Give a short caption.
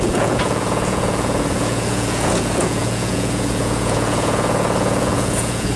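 A boat's engine running with a steady low hum, with faint voices of people nearby.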